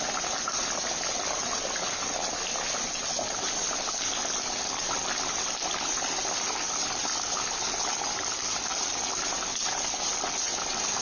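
Pork curry simmering in a wok, a faint steady bubbling with small scattered pops, and one sharper click about nine and a half seconds in.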